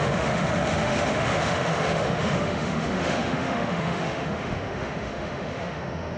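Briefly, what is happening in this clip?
Airbus A321neo airliner's turbofan engines on landing approach.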